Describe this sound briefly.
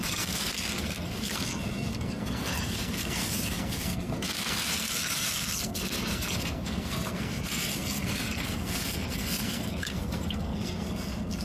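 Paper napkins rustling and crumpling as hands are wiped, in two bouts.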